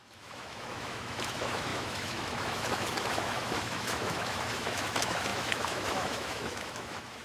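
Rushing of ocean surf and wind, a steady even wash that fades in at the start and fades out near the end.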